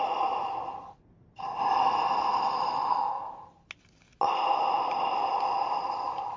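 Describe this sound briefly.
Breathing through a respirator mask.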